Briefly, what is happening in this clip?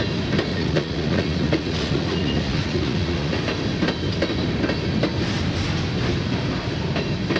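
Freight train of covered grain hopper cars rolling past, a steady rumble of steel wheels on rail with clicking as the wheels cross rail joints.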